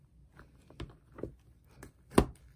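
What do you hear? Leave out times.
Fluffy slime being scooped and worked with a plastic spoon in a plastic tub, giving scattered sticky clicks and pops.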